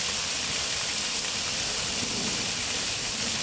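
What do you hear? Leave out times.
Waterfall pouring onto rocks: a steady rushing hiss of falling water.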